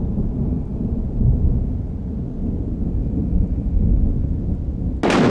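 A low rumble that swells and dips, then a sudden loud boom a little before the end that dies away slowly.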